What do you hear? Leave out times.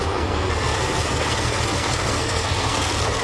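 ALCO DL500C diesel locomotive and its train running past, with wheel and rail noise.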